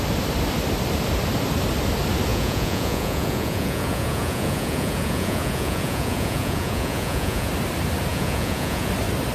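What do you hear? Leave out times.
The Beas River in flood: a loud, steady rush of muddy floodwater pouring over boulders.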